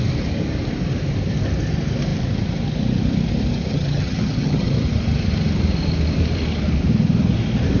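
City road traffic on a wet street: cars and motorbikes running and moving past as a steady low rumble with a light hiss, swelling louder near the end.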